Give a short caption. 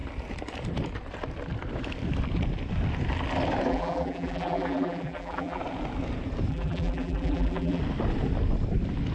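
Wind rushing over the camera microphone as a full-suspension mountain bike descends a dirt singletrack, with the tyres rolling on dirt and the bike rattling over bumps.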